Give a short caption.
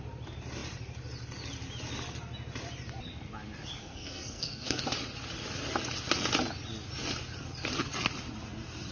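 Hands squelching and splashing through mud and shallow muddy water among water hyacinth, with wet plant stems rustling as they are pushed aside.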